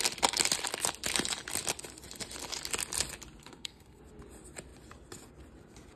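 A foil Pokémon booster pack crinkling and tearing as fingers pull it open, in a dense run of crackles for about three seconds, then dying down to faint occasional ticks.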